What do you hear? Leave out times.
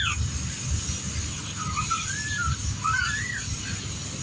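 Young kittens mewing faintly.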